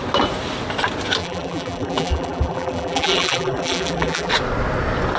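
Scattered clicks and knocks of gear being shifted around in a sailboat's cockpit locker, with the tube sections of a dinghy paddle knocking together as they are pulled out.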